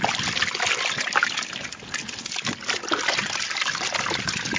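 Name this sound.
water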